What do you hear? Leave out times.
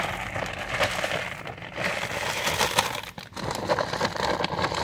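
Dry long-grain rice pouring from a plastic sack into a large metal pot: a dense rush of grains with many small clicks, rising and falling as the sack is tipped.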